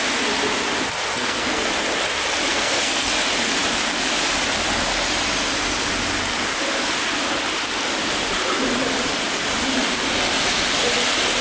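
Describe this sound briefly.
Steady rain on wet pavement and road, an even hiss, mixed with traffic on the wet street.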